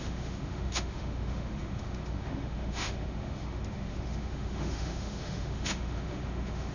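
White athletic tape ripping three times in short sharp bursts as strips are pulled and torn from the roll during an ankle taping, over a steady low hum.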